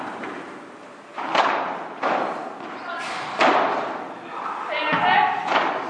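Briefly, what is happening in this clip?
Padel rally.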